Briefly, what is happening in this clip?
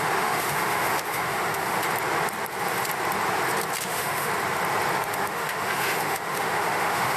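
Wood fire burning in a box-shaped fire pit, a steady crackling hiss that dips briefly a few times.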